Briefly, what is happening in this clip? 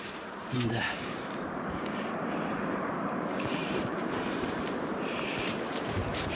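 Footsteps through snow-covered dry grass and brush, with dry stems and twigs crackling and snapping underfoot and brushing past.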